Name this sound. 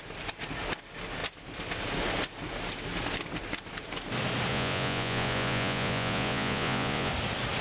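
wind and rain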